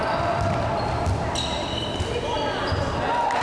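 A basketball bouncing on a gym floor during a game, with repeated dull thuds and short high squeaks of sneakers on the court.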